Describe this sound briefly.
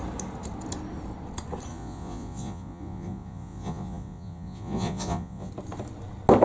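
Wire cutters snipping off excess wire ends.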